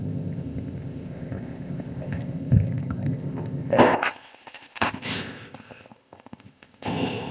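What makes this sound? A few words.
freediver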